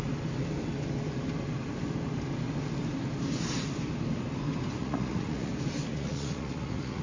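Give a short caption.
Pickup truck driving along a snowy two-track, heard from inside the cab: a steady low engine and tyre rumble, with a few short knocks and rattles scattered through it.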